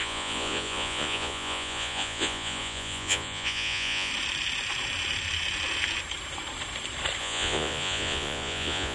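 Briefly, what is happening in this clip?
Water splashing and sloshing as a Fila Brasileiro dog swims, over a steady low rumble.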